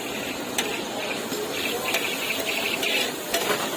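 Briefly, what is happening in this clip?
Metal spatula scraping and stirring chopped chicken and sauce on a hot flat griddle over a steady sizzle, with a few sharp clacks of the spatula against the griddle.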